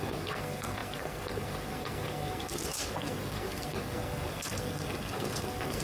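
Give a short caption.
Close-miked eating of jollof rice: soft, wet chewing clicks and mouth smacks throughout.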